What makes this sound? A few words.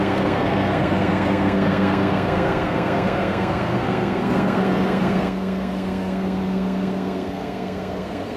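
engine hum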